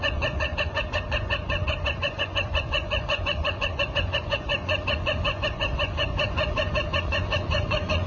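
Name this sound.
rooster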